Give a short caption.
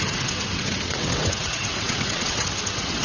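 Model train running along the track.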